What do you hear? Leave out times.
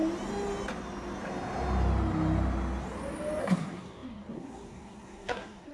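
Forklift driving and raising a collection container on its forks: a motor whine that wavers up and down in pitch over a low rumble.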